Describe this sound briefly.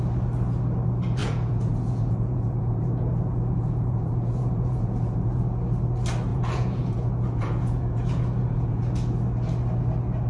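Classroom room tone during quiet seatwork: a steady low hum.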